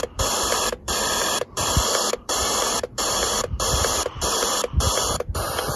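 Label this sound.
radio static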